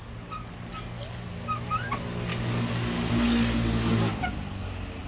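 A motor vehicle passing close by. Its engine hum and tyre hiss build up, are loudest about three and a half to four seconds in, then fade away.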